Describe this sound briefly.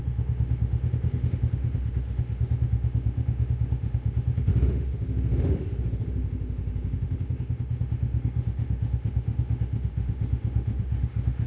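Carbureted Kawasaki Ninja 250's 249 cc parallel-twin engine idling steadily while it warms up, just after starting.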